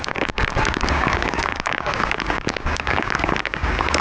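Dense, irregular crackling and tapping, many sharp clicks in quick succession over a low rumble, loudest about a second in.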